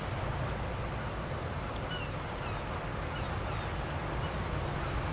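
Steady low rumble and rushing noise of a fast catamaran ferry running in across open water, mixed with wind.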